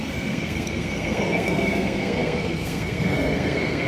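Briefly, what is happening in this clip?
Steady engine rumble with a faint high whine, growing slowly louder: an aircraft towing tractor moving an airliner across the apron.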